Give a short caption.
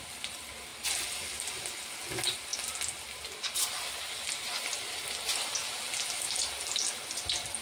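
Battered ridge-gourd fritters deep-frying in a wok of hot oil: a loud, steady sizzle, cut by a few brief silent gaps.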